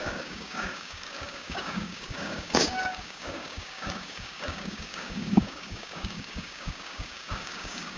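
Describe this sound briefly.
Irregular footsteps, scuffs and knocks of a mountain bike being pushed by hand along a wet dirt trail.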